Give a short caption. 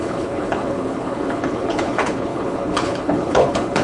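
Paper envelopes rustling and crinkling in short, scattered bursts as a Java macaque pulls them from their box and handles them, over a steady faint hum.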